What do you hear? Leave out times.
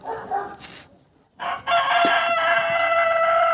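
Roosters crowing.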